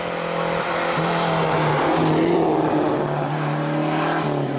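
A Renault 5 rally car driving flat out past on tarmac. Its engine note steps up and down several times as it comes through the bend, and the rush of engine and tyre noise is loudest as it passes about two seconds in, then fades as it pulls away.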